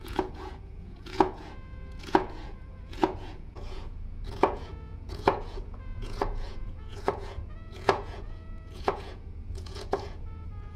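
Kitchen knife chopping green pepper on a plastic cutting board: about eleven sharp knocks of the blade on the board, roughly one a second.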